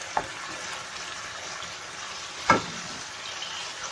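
Chicken adobo sizzling steadily in a pan, with a couple of sharp knocks of a utensil against the pan, the loudest about two-thirds of the way through.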